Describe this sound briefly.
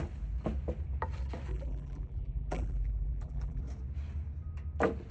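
Cut tree branches and logs being thrown onto a loaded truck tray: wooden clunks and clatters at irregular intervals.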